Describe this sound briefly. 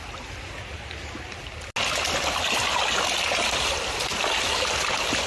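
River water running and lapping over a rocky shallow edge.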